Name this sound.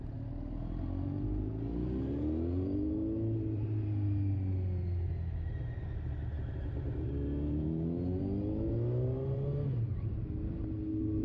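motorcycle engine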